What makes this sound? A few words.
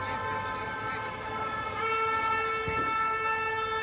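vehicle horn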